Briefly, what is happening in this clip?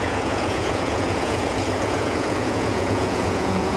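Alco diesel freight locomotives passing close by, with the wheels clattering over the rail joints.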